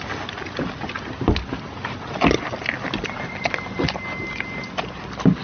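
Goats nosing and bumping against the camera at close range: a handful of sharp knocks and thumps, irregular, with rustling in between.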